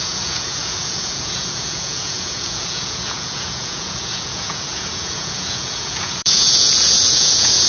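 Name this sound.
insects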